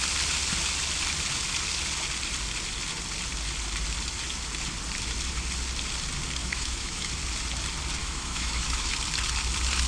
the fountains at local cultural center. the recording has three parts. 1. accoustic, 2. accoustic + electromagnetic field, 3. electromagnetic field (the work of pump motors)